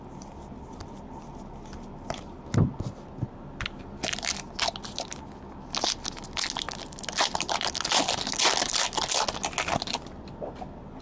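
Foil trading-card pack wrapper being torn open and crinkled by hand: scattered crackles, then a dense run of crinkling and tearing from about six seconds in that stops near ten seconds. A single thump comes about three seconds in.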